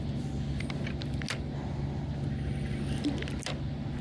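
A few sharp clicks from a spinning rod and reel being worked by hand, one about one and a half seconds in and two close together near the end, over a faint steady low hum.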